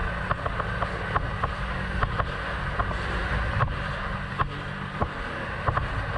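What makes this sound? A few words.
jet ski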